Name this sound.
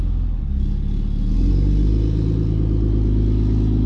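truck engine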